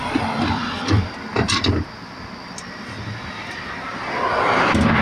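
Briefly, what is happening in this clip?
The plastic agitator of a Hotpoint top-load washer is gripped and turned by hand, giving a few light knocks and clicks.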